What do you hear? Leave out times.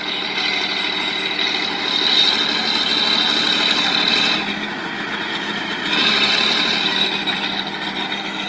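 Bulldozer running and working, its engine carrying a steady high whine.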